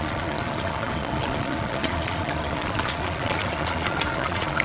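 Koi splashing and slurping at the water's surface as they crowd in for food: many small, quick splashes and gulps over a steady wash of water.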